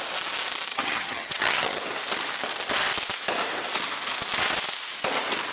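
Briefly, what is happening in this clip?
Consumer fireworks going off at close range: a loud, near-continuous run of sharp pops and bangs with dense crackling from the bursting stars.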